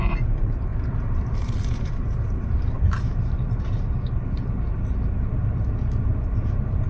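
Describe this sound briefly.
Steady low rumble in a parked car's cabin, with a few faint mouth clicks of someone chewing food over it.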